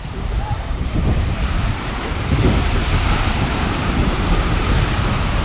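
Atlantic surf breaking and washing up the sand, a steady hiss that swells about one and a half seconds in, with wind buffeting the microphone underneath.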